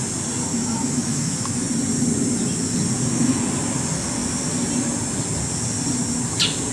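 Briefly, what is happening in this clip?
Bull-headed shrike giving three short, sharp calls that sweep down in pitch.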